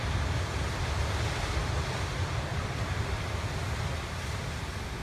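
Ocean surf breaking and washing over rocks, a steady rushing noise, with wind buffeting the microphone as a low rumble.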